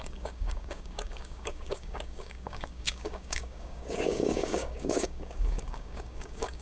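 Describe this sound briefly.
Close-miked eating of rice cake soup and kimchi.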